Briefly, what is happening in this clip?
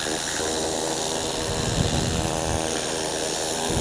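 Pressure washer running steadily while it blasts the concrete foundation and stucco clean.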